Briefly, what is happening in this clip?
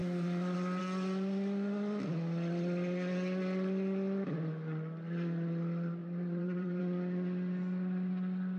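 Rally car engine held at high revs.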